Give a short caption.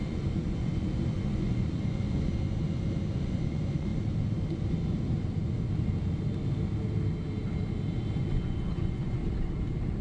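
Inside the cabin of a Boeing 777-300ER on final approach: the steady deep roar of airflow and the GE90-115B turbofan engine, with faint steady whining tones above it.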